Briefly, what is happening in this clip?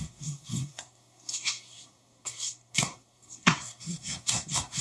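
Rolling pin rolled back and forth over dumpling dough on a plastic cutting mat, in three spells of quick, rhythmic low rumbling, with sharp taps and short scrapes of hands and dough in between.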